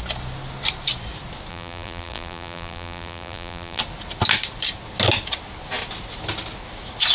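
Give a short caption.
Cardboard pieces and paper tape being handled on a cutting mat: scattered taps and clicks, with two short rasps of tape being pulled and cut with scissors.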